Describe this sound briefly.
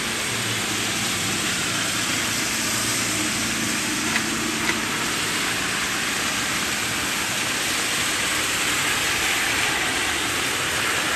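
Steady rain on a flooded street, with cars now and then driving through the standing water.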